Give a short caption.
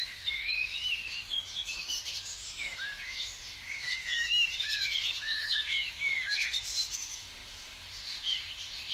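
Many birds chirping and singing together: a dense, unbroken chorus of short high-pitched chirps, trills and quick up-and-down whistles.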